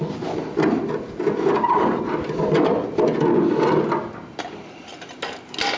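Hand tool scraping and prying at caulk-sealed sheet metal around a car's fuel-filler opening, in rough repeated rubbing strokes with some squeal. The strokes stop about four and a half seconds in, and a few light clicks follow.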